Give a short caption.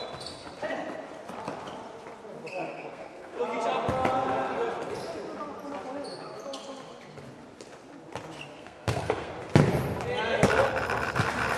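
Futsal ball being kicked and striking a hard indoor sports-hall floor, irregular sharp thuds ringing in the large hall, with players shouting.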